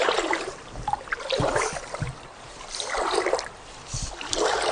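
Water splashing in four surges about a second and a half apart, over the steady rush of a river.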